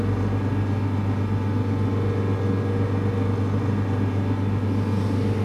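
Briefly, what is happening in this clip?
Steady hum of an electric motor left running, unchanging throughout.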